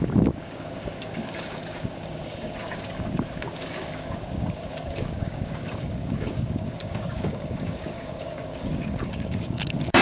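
Motorboat under way at sea: wind buffets the microphone over the steady noise of the engine and water. It is heaviest in the first half-second. Near the end the sound switches abruptly to a steadier engine hum.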